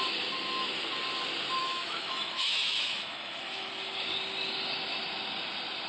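Heavy machinery's backup alarm beeping about once a second over a running diesel engine. The beeping stops about two seconds in and is followed by a short hiss.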